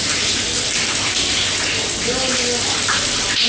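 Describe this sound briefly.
Steady rain, a soft even hiss with faint pattering drips, broken by a few sharp clicks.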